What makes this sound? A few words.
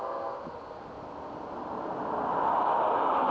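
car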